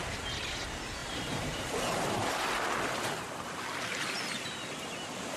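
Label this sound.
sea waves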